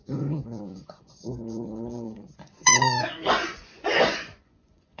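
A small puppy growling in play, two low rumbles, then a squeaky toy squeaked sharply, falling in pitch and followed by a hiss of air. It squeaks once more near the end.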